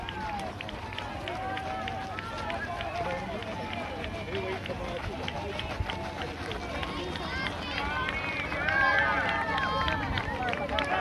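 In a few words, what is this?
crowd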